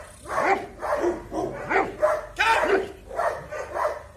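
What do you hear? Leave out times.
Muzzled golden retriever barking at a decoy in protection training.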